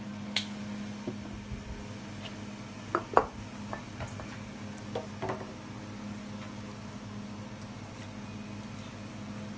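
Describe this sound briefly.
Salt and pepper being dispensed over cut raw pork.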